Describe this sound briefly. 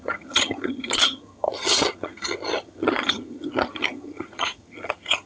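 Close-miked chewing and mouth smacking while eating chicken curry with pulao rice by hand, a dense, irregular run of sharp wet clicks and crunches.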